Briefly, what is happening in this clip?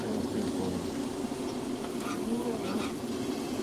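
Eggs and burger patties frying on a griddle and pan over a camp stove: a steady sizzle.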